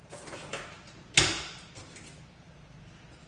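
Kitchen drawers being opened and shut during a hunt for a pastry brush: scattered knocks and clatter, with one sharp bang a little under one and a half seconds in.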